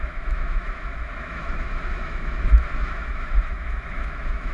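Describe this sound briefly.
Downhill mountain bike descending a rough gravel track, heard as wind rushing on a helmet-mounted camera's microphone with the low rumble of tyres and frame over the stones.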